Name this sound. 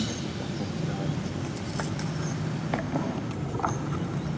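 juice carton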